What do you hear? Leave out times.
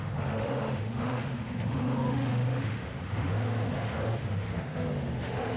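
Off-road buggy's engine revving hard, its pitch climbing and falling again and again as the throttle is worked through the mud.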